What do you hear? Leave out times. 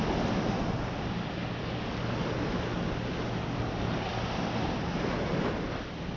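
Small waves washing onto a sandy beach, mixed with steady wind noise on the microphone.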